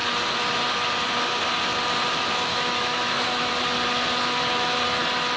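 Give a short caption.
HobbyKing hobby pulsejet starting up. It gives a couple of single pops.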